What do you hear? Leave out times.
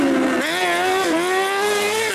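A kartcross buggy's motorcycle-type engine revving high, its pitch rising and falling quickly with throttle and gear changes.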